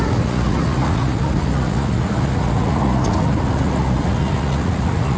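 Steady low rumble of a diesel locomotive engine running.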